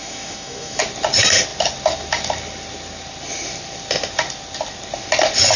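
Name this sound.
electric motor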